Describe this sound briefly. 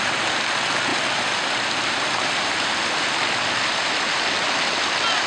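Muddy floodwater rushing and spilling over a low bank: a steady, even rush of water.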